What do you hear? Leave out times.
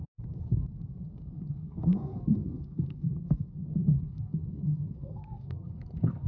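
Muffled underwater noise from a phone held beneath the surface: low rumbling and sloshing water with irregular knocks and swells, all dull and bass-heavy.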